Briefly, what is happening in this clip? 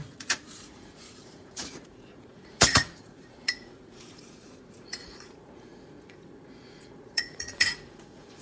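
Scattered sharp clinks of kitchenware: a metal spoon knocking against a ceramic cup and a stainless steel mixing bowl.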